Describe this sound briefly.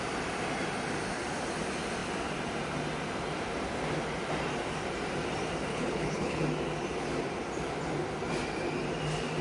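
R62A subway train on the (1) line pulling into the station, its rumble growing steadily louder as it approaches and rolls along the platform.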